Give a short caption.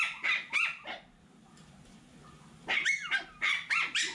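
Seven-week-old poodle puppies yipping and giving small high-pitched barks in quick runs of several calls each while they play-fight, with short pauses between the runs.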